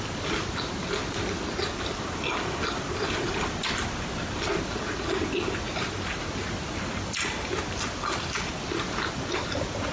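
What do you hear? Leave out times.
A person chewing food close to the microphone.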